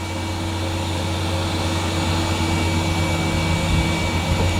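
Steady mechanical hum from a machine running in the background: a low drone with a thin high-pitched tone over it, growing slightly louder.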